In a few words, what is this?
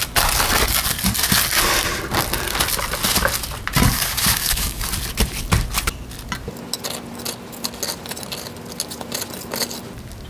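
plastic wrap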